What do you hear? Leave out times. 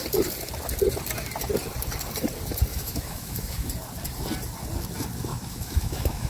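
Hooves of several horses clip-clopping irregularly on the soft dirt of a show arena as they move around it, over a steady low rumble.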